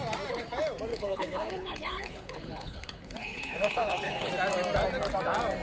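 Several people talking indistinctly in the background, a murmur of overlapping voices with no clear words.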